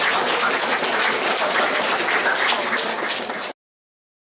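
Audience applauding: many hands clapping in a dense, steady run that cuts off suddenly near the end.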